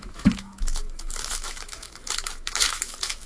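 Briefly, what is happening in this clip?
Foil wrappers of Panini Prizm soccer card packs crinkling and tearing as they are ripped open by hand, with irregular rustling bursts throughout. A stack of cards is handled in between, with a few dull knocks.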